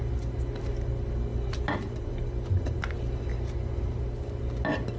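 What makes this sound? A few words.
dishes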